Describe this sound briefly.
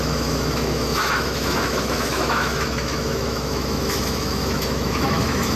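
SANY SY225 hydraulic excavator's diesel engine running steadily under load as its bucket digs and scrapes through a pile of broken quarry rock, with occasional knocks of stone. A deep low hum beneath it cuts off late on.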